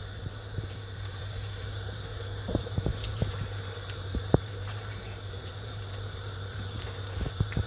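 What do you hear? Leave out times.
Liquid boiling in a pan as a wooden spoon stirs it.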